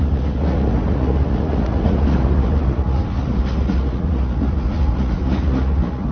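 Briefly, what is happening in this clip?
A steady, fairly loud low rumbling noise with no clear pitch.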